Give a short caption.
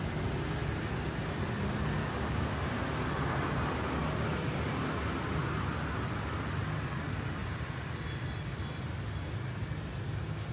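City road traffic passing on wet pavement.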